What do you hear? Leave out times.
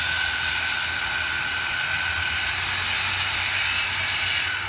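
A steady hum with regular clicking.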